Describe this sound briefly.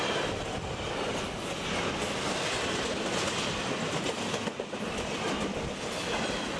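Double-stack intermodal container train rolling past: steady wheel-on-rail noise with the clickety-clack of the well cars' wheels.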